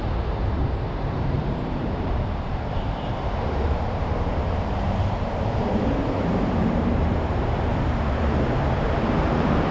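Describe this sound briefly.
Steady road and traffic noise from a moving car on a city street, heard from outside the car.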